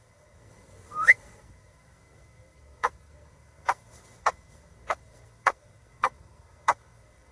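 A rose-ringed (Indian ringneck) parakeet calling: one quick rising whistle, then a run of eight short, sharp chirps at an even pace of about one every two-thirds of a second.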